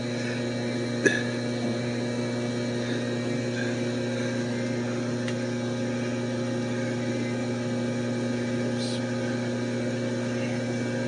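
Steady electrical hum, a low drone with several even overtones, with a small click about a second in.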